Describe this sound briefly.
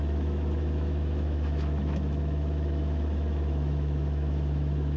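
Mini excavator's diesel engine running steadily, its tone shifting a little now and then.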